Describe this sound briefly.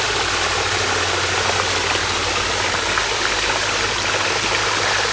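A small, shallow woodland stream running over rocks and stones, a steady rushing and trickling of water.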